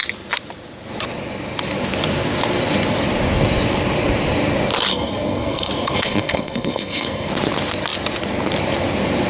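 Hugger four-blade ceiling fan running with a steady whir, under irregular sharp clicks and knocks from handling the camera. The steady sound drops away briefly about half a second in, then returns.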